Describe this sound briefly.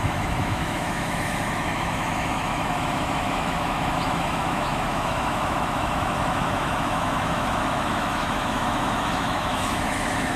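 Diesel locomotive engine running steadily and slowly growing louder.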